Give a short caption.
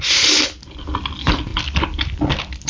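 A person eating saucy spicy stir-fried instant noodles close to the microphone.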